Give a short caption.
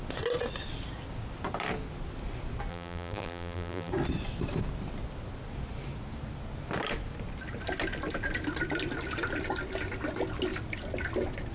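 Handling noises: scattered sharp clicks and knocks, irregular and of varying loudness, as blue gloves are pulled on and a metal can of dope is picked up and handled on a glass tabletop.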